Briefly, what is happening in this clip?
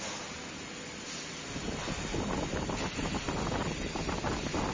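CNC lathe spindle running with a steel hydraulic piston rod spinning between chuck and tailstock.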